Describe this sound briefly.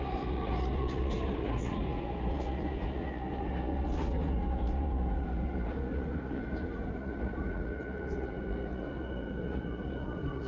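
Electric commuter train heard from inside the carriage as it slows: the motor whine falls steadily in pitch over a continuous rumble of wheels on rail, with scattered light clicks.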